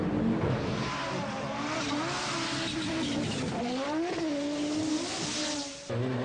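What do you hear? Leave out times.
Audi Quattro rally car's turbocharged five-cylinder engine revving up and dropping back through gear changes as the car comes down a gravel stage, with a rushing noise of tyres and gravel growing as it nears.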